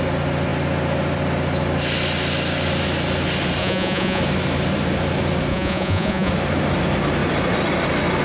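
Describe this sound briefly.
Vintage Lisbon electric tram moving off along street rails.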